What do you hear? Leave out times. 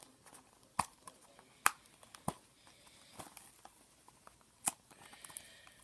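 Small cardboard blind box of a Minecraft mini-figure being handled and opened.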